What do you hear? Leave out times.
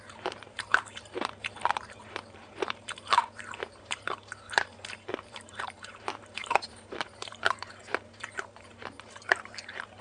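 Close-miked biting and crunching of a clay pot's rim, with chewing of the pieces.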